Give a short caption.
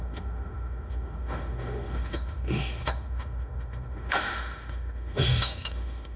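Scattered metallic clicks and clinks of a cam phaser and its timing chain being worked by hand onto a Ford 3.5 EcoBoost camshaft.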